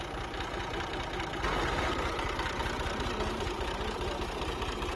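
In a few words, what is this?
tractor engine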